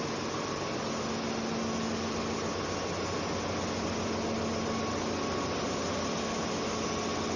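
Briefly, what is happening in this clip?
Loud, steady din of a ship's engine room, with machinery running continuously and several steady hums under a dense rushing noise.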